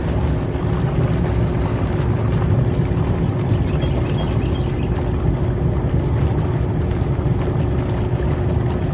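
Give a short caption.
Hot tub jets and pump running: steady churning, bubbling water with a constant motor hum.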